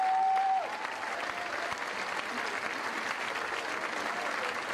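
Audience applauding steadily, with one long held cheer from a listener for about the first second.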